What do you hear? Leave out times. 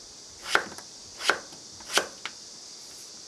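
Chef's knife slicing peeled potatoes on a wooden cutting board, each cut ending in a sharp knock of the blade on the board.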